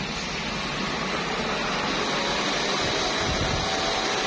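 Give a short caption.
Cooling fan of a Stahlwerk InMIX-6LV inverter welder running steadily with the machine switched on and idling, not welding.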